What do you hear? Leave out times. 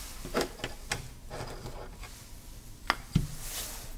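Desk items being handled.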